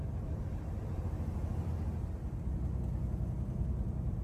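Steady low rumble of a semi-truck's engine and road noise, heard inside the cab while driving at road speed, growing slightly louder about halfway through.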